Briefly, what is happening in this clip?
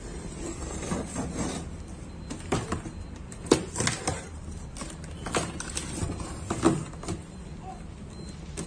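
Cardboard carton being opened by hand: packing tape ripping and cardboard flaps scraping and rustling in a series of sharp bursts.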